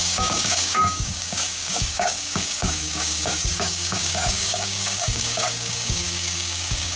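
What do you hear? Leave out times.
Scrambled egg, chopped vegetables and Chapagetti noodles stir-frying in a non-stick pan: a steady sizzle with a spatula stirring and scraping.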